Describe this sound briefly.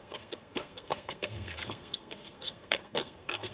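Small plastic spatula scraping and tapping against a small clear bowl while stirring dampened Konapun powder into crumbly dough.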